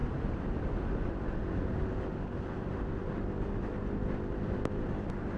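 KTM Duke 200's single-cylinder engine running steadily at cruising speed, mixed with heavy wind rush on the microphone. Two short clicks about five seconds in.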